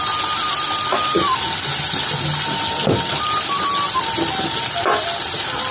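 Fish pieces frying in hot oil in a wok, a steady sizzle. Three sharp clicks of plastic spice containers being handled come through it, the loudest about three seconds in.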